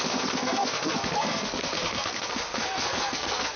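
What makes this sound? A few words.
paintball marker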